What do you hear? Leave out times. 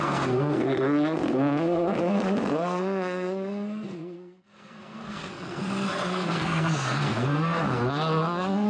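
Rally cars driven hard through bends, engines revving up and dropping in pitch with gear changes and lifts, in four separate passes split by cuts. The first pass is a BMW 318 rally car, and the later passes include Skoda Fabia R5s with their turbocharged four-cylinder engines.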